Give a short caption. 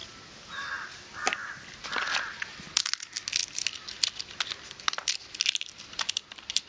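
Brittle dry shells of ripe tamarind pods cracking and snapping as they are broken open and peeled by hand. The cracks are many, sharp and irregular, with shell pieces crunching.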